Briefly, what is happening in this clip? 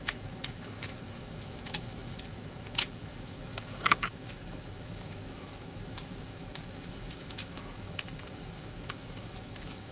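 LEGO plastic pieces being handled and pressed together: scattered sharp clicks and light rattles.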